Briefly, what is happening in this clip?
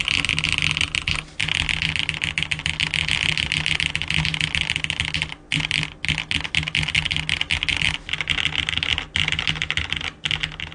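Fast, continuous typing on a Kaze TKL custom mechanical keyboard: Ultraglides linear switches lubed with 205g0 and filmed, on a polycarbonate plate in an O-ring mount, with ABS keycaps.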